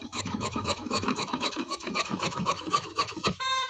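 Tailor's scissors snipping through cotton dress fabric in a quick, irregular run of short, faint cuts along a chalk line. A brief tone sounds near the end.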